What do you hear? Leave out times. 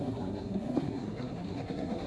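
Narrow-gauge railway carriage rolling along the track at speed, a steady deep rumble of wheels on rails, heard from an open carriage.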